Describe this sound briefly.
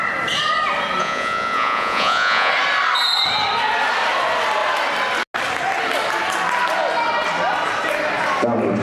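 Girls' high school basketball game in play in a school gym: the ball bouncing on the hardwood court, players' shoes and calls, and spectators' voices, all echoing in the hall.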